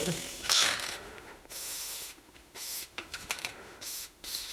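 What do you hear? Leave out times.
Bicycle drivetrain worked by hand in a repair stand: the chain runs over the chainrings, rear derailleur and freewheel as the crank is turned, with mechanical clicking and ratcheting.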